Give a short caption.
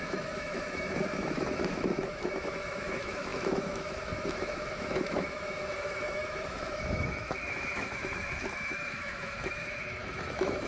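Electric off-road skateboard riding over a gravel trail: its motor drive gives a steady whine, while the pneumatic tyres rumble and knock irregularly over stones.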